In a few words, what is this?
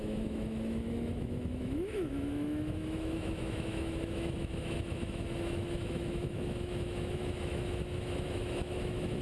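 motorcycle engine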